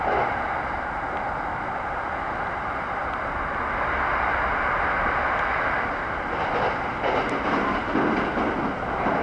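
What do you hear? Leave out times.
Commuter electric train running along the line, heard from inside the passenger car: a steady rumble of wheels and motors, with irregular clattering over the track now and then.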